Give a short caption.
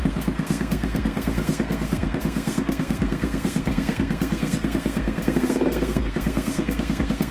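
Bajaj Pulsar 200NS single-cylinder engine idling through an aftermarket Yoshimura slip-on exhaust.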